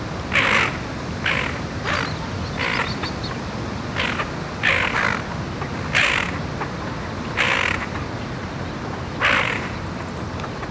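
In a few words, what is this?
bird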